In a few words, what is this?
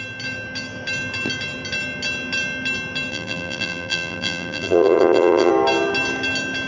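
train horn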